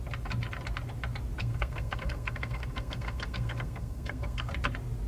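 Typing on a computer workstation keyboard: a quick, uneven run of key clicks as a sentence is typed, slowing to a few last keystrokes about four and a half seconds in.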